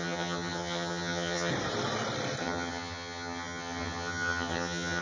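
Heavy diesel engine of a large mining haul truck running steadily, with two short high beeps near the end.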